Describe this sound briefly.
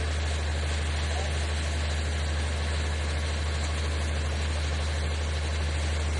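Fishing boat's engine running at a steady low drone while underway, with water rushing past the hull.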